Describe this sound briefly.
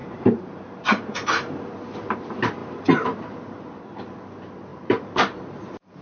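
Irregular kitchen handling noise.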